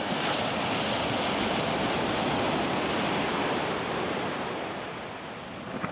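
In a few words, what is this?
ocean waves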